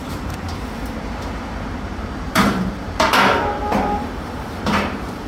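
The front panel of a Samsung front-load washer cabinet being worked loose and lifted off: a handful of short knocks and clunks, the loudest about three and a half seconds in, followed by a brief metallic ring.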